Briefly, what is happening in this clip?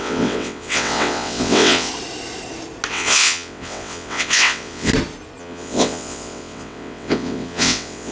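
Hard plastic dust-boot parts knocking and clicking as they are handled, fitted together and set down on a wooden bench top by hand, with a metal hex key in use.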